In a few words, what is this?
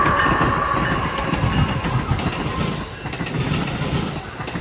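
train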